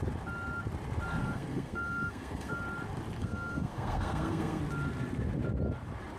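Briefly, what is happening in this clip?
Heavy diesel service truck driving off, its engine note rising and falling through gear changes.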